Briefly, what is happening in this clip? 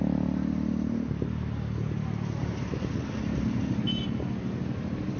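Road traffic heard from a moving vehicle: engines of cars and motorcycles running with steady road and wind noise.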